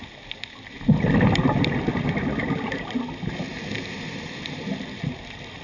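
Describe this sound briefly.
Scuba regulator exhaust bubbles from a diver's breathing.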